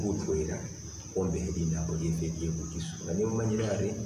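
A man talking in three stretches with short pauses, over a steady high-pitched tone that runs without a break.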